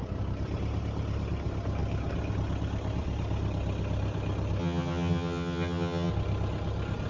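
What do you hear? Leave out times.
Kubota tractor's diesel engine running.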